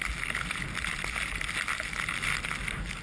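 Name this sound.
skis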